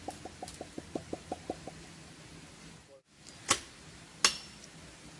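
A quick run of about ten knocks with a clear, woody pitch, some six a second, that a person has just found can be made on wood. After a short break come three sharp, loud strikes about a second apart, like a hatchet chopping wood.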